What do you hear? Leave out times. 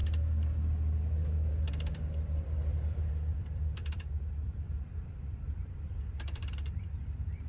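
Half-inch ratchet clicking in short runs as it is worked back and forth on an oil-pan drain plug.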